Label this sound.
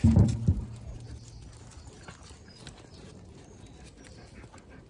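dog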